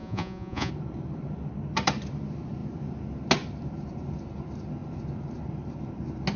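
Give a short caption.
Irregular clicks, taps and a handful of louder knocks of a screwdriver and plastic parts being worked inside an opened HP LaserJet printer as its laser scanner unit is loosened and lifted out, over a steady low hum.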